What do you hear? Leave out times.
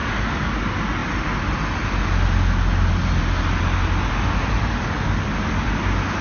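Steady background road traffic noise.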